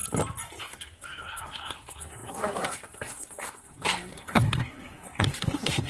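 People talking indistinctly, with several sharp knocks near the end.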